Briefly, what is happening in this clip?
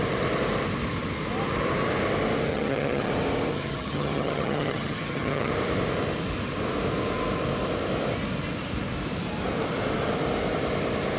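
Radio-controlled model wheel loader's electric motors whining as it drives over a sand pile.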